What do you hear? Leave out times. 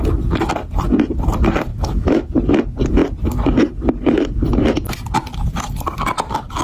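Dry chalk being chewed close to the microphone: a dense, continuous run of gritty crunches and scrapes as chunks are bitten and ground between the teeth.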